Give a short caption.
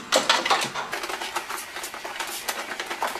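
Scattered clicks, taps and knocks of hard plastic dashboard parts being handled and fitted onto a BMW E30 dash frame.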